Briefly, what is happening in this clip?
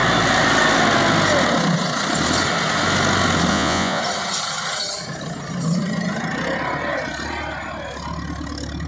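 Massey Ferguson tractor's diesel engine working hard under load as a front-end loader digs into and lifts soil, the revs rising and falling.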